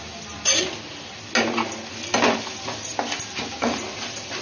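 Onions, curry leaves and pounded garlic-chilli paste sizzling in hot oil in a small metal kadai, with a metal spatula scraping and stirring against the pan in several sharp strokes.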